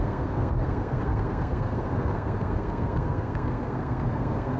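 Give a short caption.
A car driving along, with a steady rumble of engine and tyre noise.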